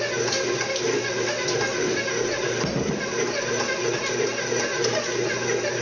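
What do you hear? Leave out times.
Electric stand mixer motor running steadily on a low speed, its dough hook churning flour and liquid into pizza dough in a steel bowl.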